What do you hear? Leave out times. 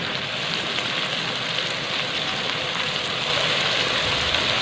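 Onions and ginger-garlic paste frying in ghee in an aluminium karahi, a steady sizzle as the paste browns.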